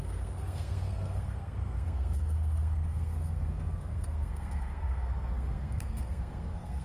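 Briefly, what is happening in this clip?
A steady low rumble, with a single faint click late on.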